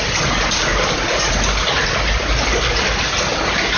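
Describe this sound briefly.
Heavy rain pouring down in a steady hiss, with many sharp spatters of drops and runoff splashing close by.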